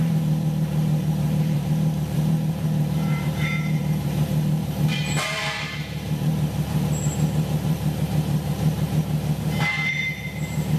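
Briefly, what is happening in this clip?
Ferrari F12 Berlinetta's 6.3-litre V12 running through an Fi Exhaust catless, valved exhaust with the valves closed.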